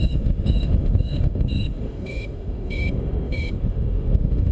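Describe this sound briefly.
Airflow buffeting the microphone of a camera flying under a paraglider, a steady low rush. Over it a paragliding variometer beeps.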